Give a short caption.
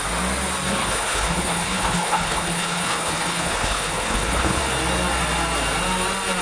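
Large vertical band sawmill running and cutting through a big meranti log: a steady high whine over the machine's hum, its pitch wavering up and down as the blade works through the wood, with the sound changing a few times along the way.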